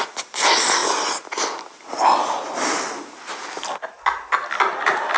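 Crunching and chewing of a big mouthful of Maltesers, malted-milk chocolate balls, with sharp irregular crunches and breathy mouth noises throughout.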